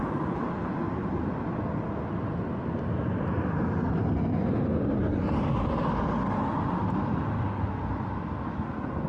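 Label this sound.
road traffic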